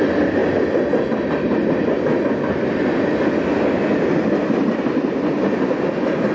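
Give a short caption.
CN freight train's tank cars and gondolas rolling past close by, a loud, steady noise of steel wheels on the rails that does not let up.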